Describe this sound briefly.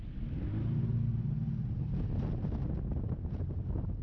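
An engine running.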